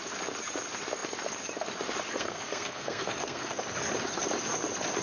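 Draft horses in six-horse hitches trotting past on packed dirt: many quick, overlapping hoof beats with no steady rhythm.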